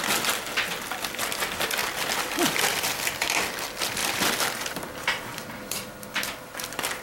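Plastic bag of frozen green beans crinkling and rustling as the beans are shaken out into a casserole dish, with irregular small clicks and crackles.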